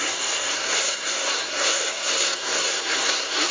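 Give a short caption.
Wood lathe spinning an Ambrosia maple ring blank on a mandrel while a hand-held turning tool cuts into it, a continuous scraping hiss of wood being peeled off as shavings. This is the blank being roughed out to near its final thickness.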